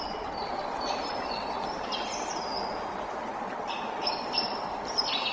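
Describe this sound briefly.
Steady rush of falling water.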